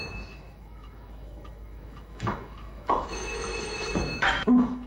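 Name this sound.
doorbell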